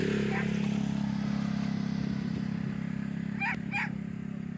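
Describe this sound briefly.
Side-by-side utility vehicle's engine running at a steady low speed while it tows a roping dummy through arena sand.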